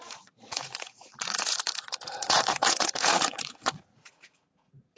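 Trading-card pack wrapper being torn open and crumpled by hand: light crinkling, then a dense burst of crackling from about one and a half to four seconds in.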